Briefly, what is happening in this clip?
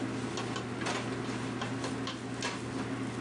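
Butter-and-flour roux sizzling in a pan while a utensil stirs it, with scattered clicks and scrapes against the pan.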